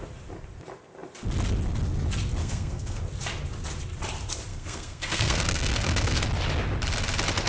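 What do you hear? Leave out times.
Repeated long bursts of rapid machine-gun fire with a heavy low rumble.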